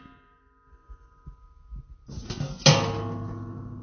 Sound effects > Objects / House appliances
A water bath canning lid open and close.